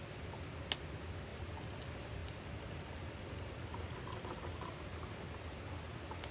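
Hot water poured from a kettle into a metal mug, a soft steady trickle, with a few sharp pops from the wood fire burning in a small box stove, the loudest about half a second in.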